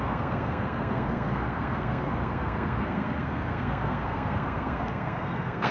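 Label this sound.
ambience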